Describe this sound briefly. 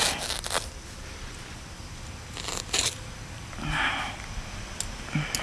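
Utility knife cutting black weed-barrier fabric, with the fabric rustling and crinkling as it is folded and pulled by hand, in a few short bursts.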